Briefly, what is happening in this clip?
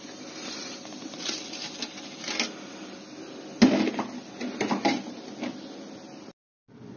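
Irregular clinks and clatter of a fork and knife against a china plate of noodles as it is handled, over a steady background hiss.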